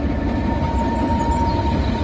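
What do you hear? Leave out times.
Yellow SNCF rail maintenance vehicle with a crane running slowly along the track, a steady mechanical rail-vehicle noise.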